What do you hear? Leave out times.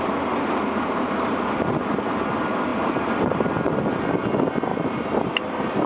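Truck engine running steadily at low speed in slow queuing traffic, heard from inside the cab together with road noise.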